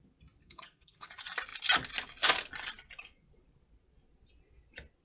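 Glossy trading cards being slid off a stack and flipped through by hand: light clicks and papery snaps of card against card, with a denser run of sliding about one to three seconds in.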